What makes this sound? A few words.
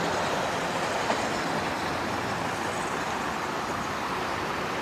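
car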